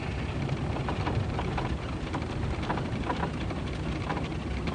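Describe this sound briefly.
Car cabin noise while driving slowly: a steady low rumble of engine and tyres on a rough, poorly paved town street, with faint scattered clicks and rattles.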